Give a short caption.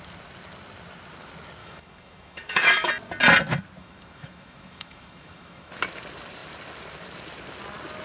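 Beaten eggs poured into a pan of chicken and tomato stew simmering over a wood fire, the stew bubbling and sizzling steadily.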